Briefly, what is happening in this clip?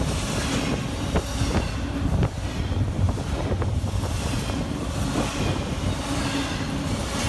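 Double-stack container train's cars rolling past close by: a loud, steady rumble of steel wheels on the rails, with scattered clicks as the wheels cross rail joints.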